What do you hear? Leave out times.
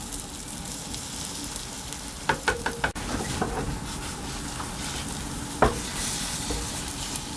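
Food sizzling steadily in a small rectangular tamagoyaki frying pan over a gas flame while it is stirred with chopsticks.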